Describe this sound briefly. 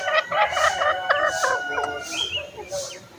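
Green junglefowl calling.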